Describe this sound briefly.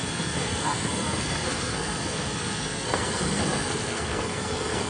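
Drill-driven rotary dryer-vent brush on a flexible rod, spinning inside the dryer duct and scrubbing out lint in a steady whir.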